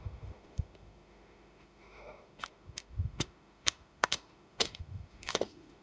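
A spruce stick cracking and snapping as the blade of a large bushcraft knife, the Waldläufer XXL, is forced down through it lengthwise against a tree stump. There are about eight sharp cracks over roughly three seconds, starting halfway through, after a few soft knocks of the wood being handled.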